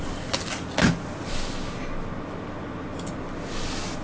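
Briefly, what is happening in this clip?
Scattered soft clicks and taps of trading cards being handled and set down on a textured table mat.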